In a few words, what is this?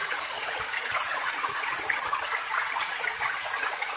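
rooster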